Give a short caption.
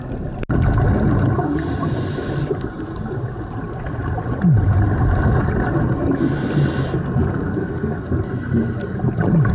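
Scuba diver breathing through a regulator underwater.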